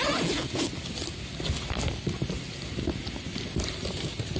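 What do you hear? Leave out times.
Irregular rustling and scraping with scattered sharp clicks.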